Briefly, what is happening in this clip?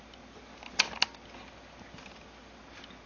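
Scattered sharp clicks and light knocks, about a dozen in all.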